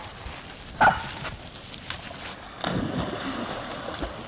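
A dog barking twice, about a second apart, then about three seconds in a splash as a dog leaps into the river after a thrown stick, followed by sloshing water as it swims.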